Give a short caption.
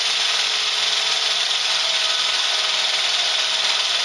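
Pathescope 200B 9.5mm cine projector running steadily: an unbroken mechanical sound with several steady tones running through it.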